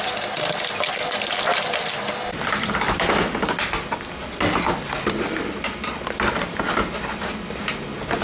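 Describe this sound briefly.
Irregular plastic clicks, taps and scrapes as an HP ProBook laptop's plastic top case is handled and pried loose and its connectors are unplugged.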